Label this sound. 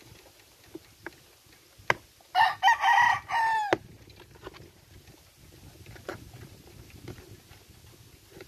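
rooster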